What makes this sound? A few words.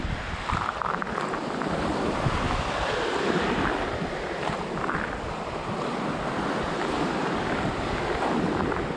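waves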